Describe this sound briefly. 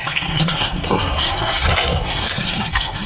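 Chicken nuggets sizzling in hot fat in a mild steel skillet, a steady hiss scattered with sharp crackles and pops, while a slotted metal spatula stirs and turns them in the pan.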